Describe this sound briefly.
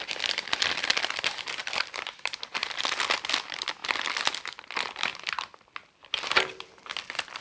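Clear plastic parts bags crinkling and rustling as they are handled and opened by hand, in irregular stretches broken by short pauses.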